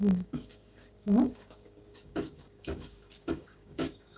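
Close-up eating sounds: irregular lip smacks and chewing of a mouthful of rice and boiled egg, with a couple of short hums in the first second and a half.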